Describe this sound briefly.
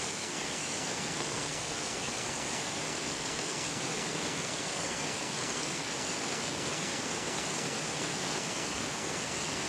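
Large waterfall pouring down tiers of rock ledges: a steady, loud rush of falling water.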